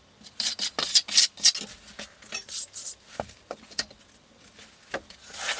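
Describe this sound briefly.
A hand trowel scraping and smoothing a bed of deck mud (sand-and-cement dry pack) on a shower floor, in rapid rasping strokes that come in runs.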